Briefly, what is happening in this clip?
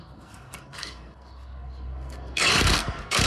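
Impact wrench run in short bursts on a rear shock absorber bolt.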